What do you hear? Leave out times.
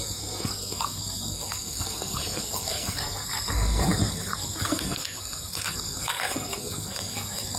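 A pit bull-type dog eating: open-mouthed chewing and smacking, with a steady run of wet, irregular clicks and slurps.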